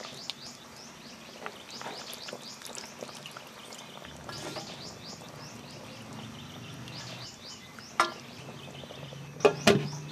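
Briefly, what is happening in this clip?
A wooden spoon stirs pork in thick sauce in a stainless pan, faintly, with a few light taps.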